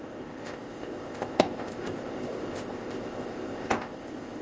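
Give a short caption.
Plastic snap clips of a laptop's screen bezel popping loose one after another as the bezel is pried off by hand.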